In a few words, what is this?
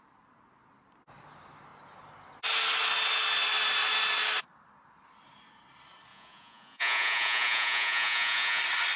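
power tool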